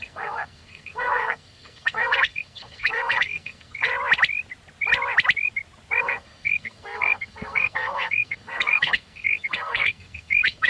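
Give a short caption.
Several caged common quails (batair) calling over and over: a quick run of short, high-pitched notes mixed with lower-pitched calls.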